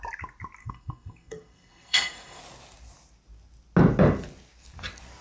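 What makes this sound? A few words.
liquid pouring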